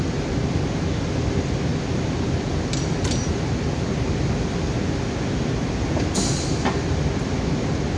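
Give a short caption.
Steady low rumble of workshop background noise throughout.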